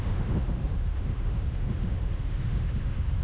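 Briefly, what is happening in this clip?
Wind buffeting the microphone of a GoPro Hero 8 action camera on a moving bicycle: a steady, heavy low rumble with a hiss above it.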